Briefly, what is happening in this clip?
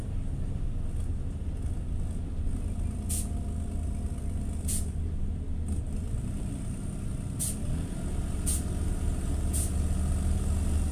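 A TCV Karat city bus's engine running under way, heard from inside the passenger cabin.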